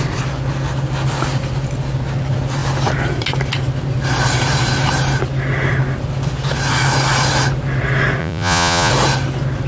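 Soft rubbing and rustling of a taped sheet of Duralar plastic film being lifted and tilted by hand to slide wet alcohol ink around, coming in short spells every second or two over a steady low hum.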